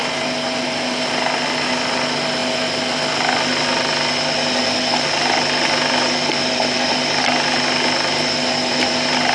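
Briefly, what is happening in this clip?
Electric motor and gear reducer driving a small screw oil press, running with a steady hum and whine while cold-pressing walnut kernels. Small irregular clicks come through all along.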